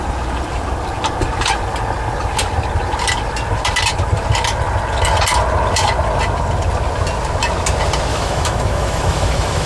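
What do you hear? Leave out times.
Wood fire crackling in a stove.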